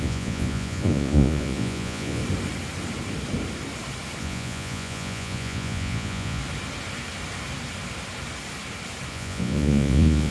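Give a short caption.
Heavy rain falling steadily, with rolls of thunder rumbling under it.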